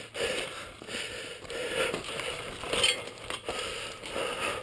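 Crunching and scuffing of footsteps on a dry dirt trail, with rustling and a few light clicks as a mountain bike is handled.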